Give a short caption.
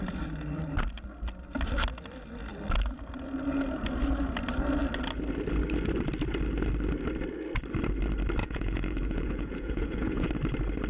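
Mountain bike riding down a dirt and rock trail, heard from a camera on the bike or rider: steady wind rumble on the microphone, with frequent sharp clicks and rattles from the bike over rough ground.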